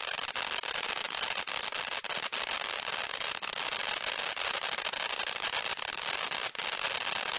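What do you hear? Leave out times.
Winda 'Happy Panda' ground firework fountain spraying sparks, with dense, loud crackling.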